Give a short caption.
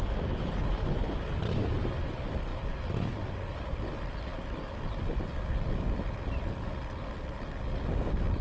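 Wind rushing over the microphone of a bike-mounted camera while the bicycle rides along, with a steady low rumble from the road.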